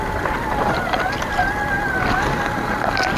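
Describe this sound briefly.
Electric motor and gearbox of a scale RC crawler truck whining, the pitch wavering up and down with the throttle.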